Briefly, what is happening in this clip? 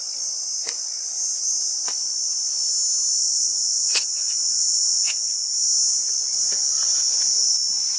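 Insects chirring in a steady high-pitched chorus, with scattered sharp clicks.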